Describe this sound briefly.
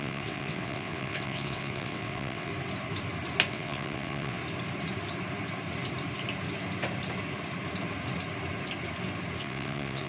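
Kitchen range hood fan running steadily.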